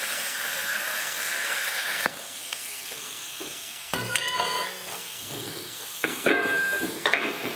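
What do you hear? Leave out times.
Plasma cutter cutting a rusty steel pipe.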